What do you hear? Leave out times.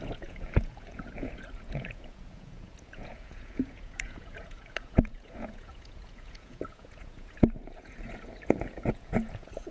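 Seawater sloshing and gurgling around a camera as it goes under the surface while snorkeling.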